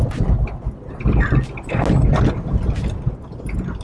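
Car driving on an unpaved sandy road, heard from inside the cabin: a low road rumble that swells and fades, with irregular knocks as the car goes over bumps.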